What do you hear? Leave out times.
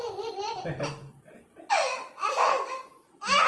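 A baby laughing in three bursts, with short pauses between them.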